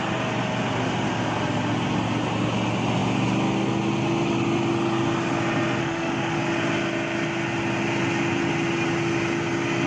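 Diesel engine of a heavily loaded logging truck running steadily as it pulls through mud, its engine note rising slightly about two and a half seconds in and then holding.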